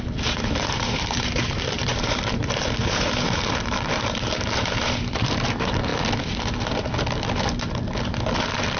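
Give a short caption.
Plastic crinkling and rustling: a clear plastic bag of small diamond-painting drill packets being handled and stuffed full, with the canvas's clear plastic cover film pressed and rubbed by hand.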